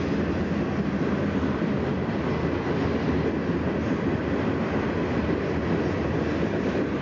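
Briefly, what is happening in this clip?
Freight train's tank cars and covered hoppers rolling past, steel wheels clicking over the rail joints in a steady clatter.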